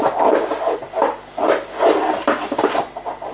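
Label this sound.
detergent bottle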